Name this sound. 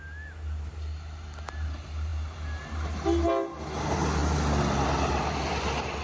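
diesel railcar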